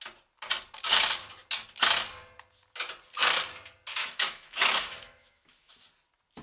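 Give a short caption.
Cordless power driver spinning in repeated short bursts, running screws in to fasten the outer shell of a kerosene forced-air heater back together.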